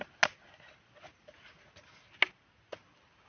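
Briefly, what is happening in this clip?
Hand-handling noises at a clay cooking pot: a few sharp clicks and taps spread out.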